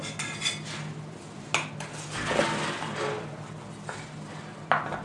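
A metal spatula scraping and clinking against a metal baking tray as cut pieces of date-and-nut bar are pried up. There are several sharp clicks, the loudest near the end, with scraping in between.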